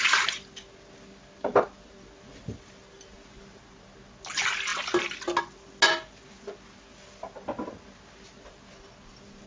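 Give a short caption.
Kitchen tap run in two short spurts into an empty stainless steel pot, water splashing on the metal bottom, with a few sharp clicks and knocks between.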